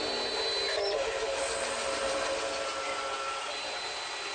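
Automated pillar drill machine running, with the whine of its stepper motors coming and going as the axes move between holes, and a brief louder sound about a second in.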